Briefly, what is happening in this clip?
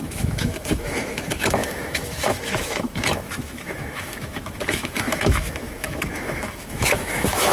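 Irregular sharp clicks and knocks of hands and tools handling parts during repair work on a car's steering wheel assembly, about seven louder ones spread through, with faint rustling between.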